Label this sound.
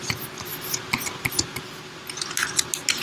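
computer keyboard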